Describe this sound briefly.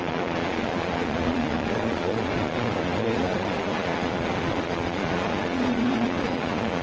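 Heavy rain falling hard and steadily, an even hiss that does not change.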